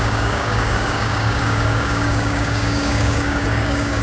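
Steady low mechanical hum with one constant tone running through it.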